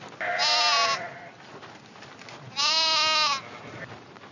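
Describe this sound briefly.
A run of animal calls. It begins with short chirping calls.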